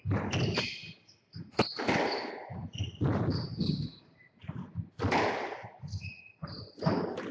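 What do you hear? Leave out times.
A squash rally: a rubber squash ball struck by rackets and smacking off the court walls again and again at an uneven pace, each hit echoing around the court.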